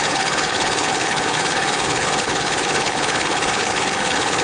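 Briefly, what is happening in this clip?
A small machine running steadily, with a constant tone and even noise that do not change at all.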